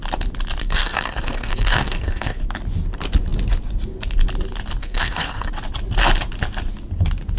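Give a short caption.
Crinkly foil wrapper of a basketball trading-card pack being torn open and crumpled by hand: irregular crackling and tearing, with scattered sharper crinkles.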